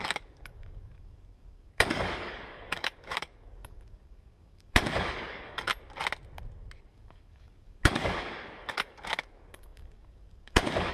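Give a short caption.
1941 K98k Mauser bolt-action rifle firing 8mm Mauser.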